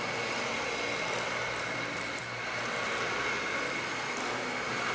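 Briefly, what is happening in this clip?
Dyson Ball Animal upright vacuum cleaner running on carpet: a steady motor whine over the rush of suction as it is pushed across the pile.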